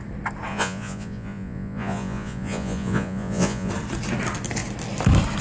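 Paperboard cosmetics carton being handled and opened by hand: scattered short clicks, scrapes and rustles of card, with one louder knock near the end as something is set down on the table.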